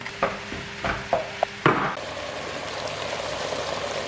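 Beef mince browning in a large pot, with a steady sizzle from about two seconds in. Before that come a few sharp knocks and clicks of packaging and utensils against the pot.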